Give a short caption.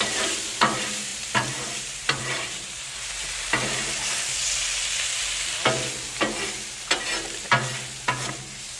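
Potatoes, bacon and egg sizzling on a Blackstone steel griddle, freshly splashed with white vinegar. A metal spatula stirs and scrapes them, with irregular sharp clacks against the griddle top.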